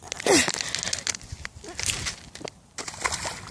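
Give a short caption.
Footsteps crackling on dry, cracked lakebed mud.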